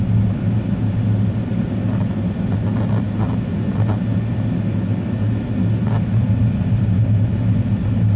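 Steady low rumble of an Airbus A380's engines and airflow heard inside the passenger cabin during the climb after takeoff.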